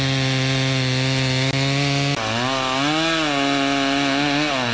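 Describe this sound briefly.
Chainsaw ripping lengthwise through a thick timber, its motor holding a steady note that dips and recovers as the chain bites into the wood.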